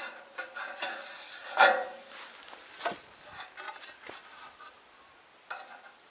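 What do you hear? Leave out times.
Thin painted sheet-metal pieces scraping and rubbing against each other, with a few light clicks, as a small offcut is slid along a long metal trim strip.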